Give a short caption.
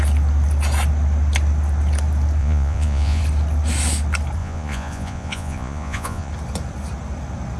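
A person chewing food, with small sharp clicks of chopsticks against the pot and a few short rustling bursts.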